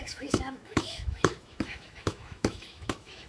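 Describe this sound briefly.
A football kicked up again and again off a school shoe.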